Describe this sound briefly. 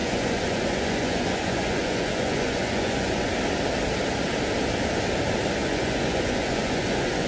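Steady sleep noise of the pink-noise kind: an even, unchanging hiss with no breaks, swells or separate sounds in it.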